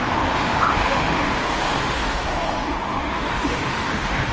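A line of racing bicycles passing close by: a steady rush of tyres on asphalt.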